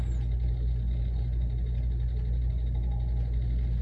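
A steady low hum with faint background hiss, unchanging throughout.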